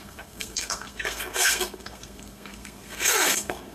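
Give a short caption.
Close-miked eating: wet chewing, lip smacks and mouth clicks of a person eating mutton curry, bone meat and rice by hand.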